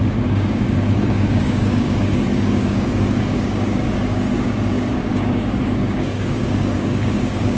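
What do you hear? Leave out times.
2008 Ford F-150 pickup's engine idling steadily, heard from inside the cab.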